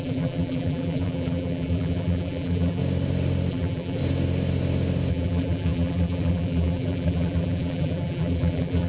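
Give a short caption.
Cessna light aircraft's piston engine and propeller droning steadily, heard inside the cabin in flight.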